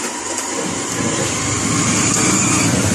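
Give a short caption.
Wrench work on the cylinder head nuts of a Honda Wave 125 engine.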